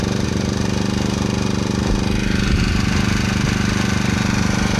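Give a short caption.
Harbor Freight Predator 420cc single-cylinder engine running steadily on its first run after being started.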